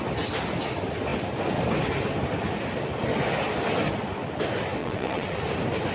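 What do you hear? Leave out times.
Passenger train running on a railway bridge, heard from inside the coach by an open view at the window: a steady loud rumble of wheels on rails with rapid, continuous clatter.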